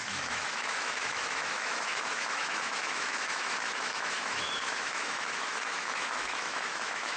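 Audience applause, breaking out at once and holding steady as a dense crackle of many hands clapping.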